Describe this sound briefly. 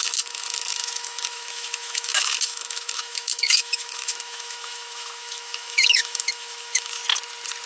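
Quick, irregular clicks, taps and rattles of hand tools and small plastic and metal parts as a Stihl MS170 chainsaw's air filter housing and carburetor are taken off, over a steady high hum.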